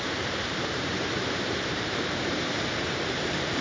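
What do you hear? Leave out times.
Steady rushing noise of wind and water over an open river.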